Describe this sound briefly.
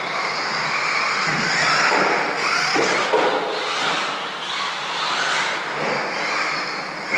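Radio-controlled stadium trucks running laps on a dirt track, their motors whining up and down in pitch with the throttle over the crunch of tyres on dirt.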